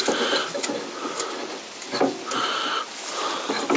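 A steel spindle is being screwed by hand into a freshly cut thread in a workpiece held in a lathe chuck. Metal rubs on metal in short scraping turns, with a sharp click at the start and another about two seconds in.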